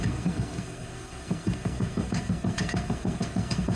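Small mechanical clicks from handling an MBS-10 stereo microscope's metal parts. A few scattered clicks come first, then from about a second and a half in an even run of about six clicks a second, like a ratchet.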